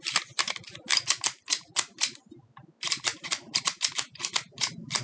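Stoeger STR-9 pistol's slide clicking and clacking against the frame as it is worked back and forth, hanging up while being put back on during reassembly. Quick sharp clicks about five a second, in two runs with a short pause in the middle.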